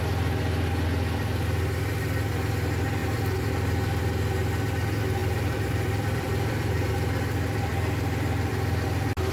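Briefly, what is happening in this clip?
Yanmar 1300 compact tractor's diesel engine running steadily under load as it pulls a tractor-mounted mower through grass, heard from inside the tractor's cab.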